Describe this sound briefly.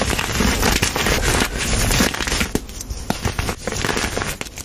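Blocks of gym chalk crushed and crumbled between the hands over a tray of chalk powder: dense, continuous crunching and crackling as the chunks snap apart and grind into powder.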